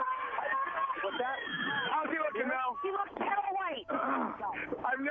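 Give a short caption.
Men's voices talking and calling out over one another, heard through a narrow-band radio broadcast that sounds like a phone line.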